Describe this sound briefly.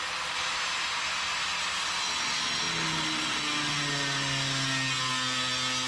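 Angle grinder with a thin cut-off disc cutting steel plate.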